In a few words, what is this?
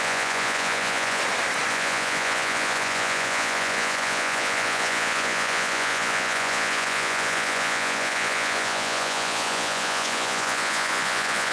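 rain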